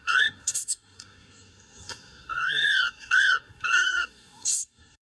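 Baby macaque giving about five short, high-pitched squeaky coos, each rising and falling in pitch, with a couple of brief breathy hisses between them.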